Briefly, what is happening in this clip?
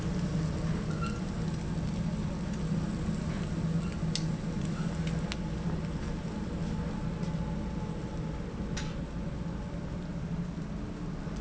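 Fish sizzling as it grills over coal briquettes, with small crackles and clicks, over a steady low hum.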